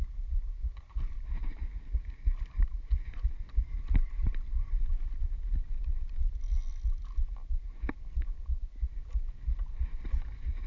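Steady low rumble of wind and sea on the microphone of a small boat on open water, with scattered short knocks and clicks as the rod and reel are handled.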